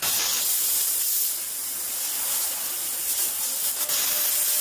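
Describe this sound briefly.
IPG 2 kW fiber laser cutting machine cutting 5 mm stainless steel plate.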